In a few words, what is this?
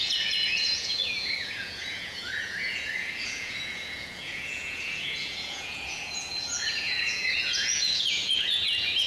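birds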